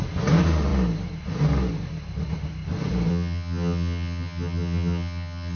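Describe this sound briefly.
Fourth-generation Chevrolet Camaro engine starting after sitting for three months.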